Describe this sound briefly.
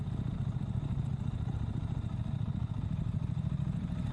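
Triumph Speed Twin's parallel-twin engine running as the motorcycle rides slowly along a mud track, a steady low rumble.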